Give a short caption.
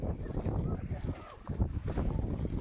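Wind buffeting the microphone, rising and falling, over the splashing of a German shepherd pawing and digging in shallow water.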